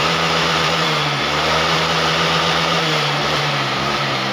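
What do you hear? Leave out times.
Honda Vario 125 FI scooter's single-cylinder four-stroke engine revved on the throttle.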